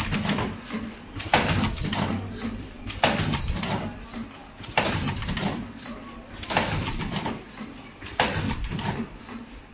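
Richpeace surgical mask production machine running, its mechanism cycling with a sharp clack and a short rattle about every second and three-quarters, over a faint steady high whine.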